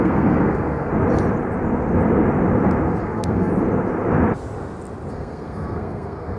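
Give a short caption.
Volcanic vent roaring steadily as it throws up a lava fountain.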